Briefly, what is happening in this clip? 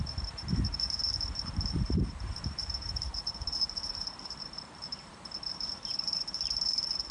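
A steady, high-pitched chorus of insects, crickets by the sound of it, trilling without a break.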